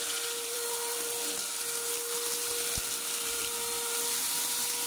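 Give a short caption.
Bissell PowerForce upright vacuum running steadily on carpet with a constant whine over its rushing airflow, with scattered crunches and crackles as grit and debris are sucked up.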